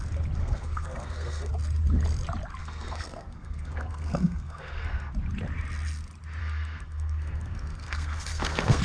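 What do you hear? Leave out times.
Wind rumbling on the microphone, with shallow lake water lapping and sloshing around a wading angler's legs.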